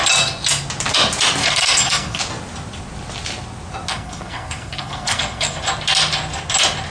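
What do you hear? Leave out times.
Metal car parts and hand tools being handled.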